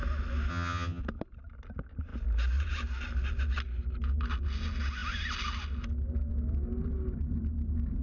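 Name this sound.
wind noise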